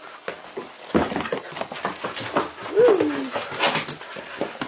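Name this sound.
dog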